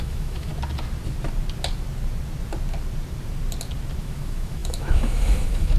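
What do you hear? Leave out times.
Scattered, irregular computer keyboard keystrokes and mouse clicks over a low steady microphone hum.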